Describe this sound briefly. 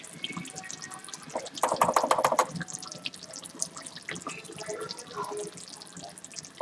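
Thick sloppy joe meat sauce simmering in a pan, faintly popping and plopping.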